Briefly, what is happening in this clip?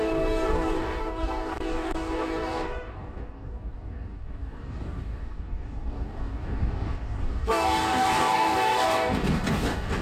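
Norfolk Southern diesel locomotives sound a multi-note air horn.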